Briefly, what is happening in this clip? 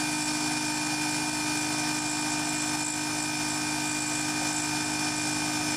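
CNC router spindle at 18,000 rpm driving a single-flute carbide end mill through aluminium plate: a steady, high, multi-toned whine over the hiss of the cut.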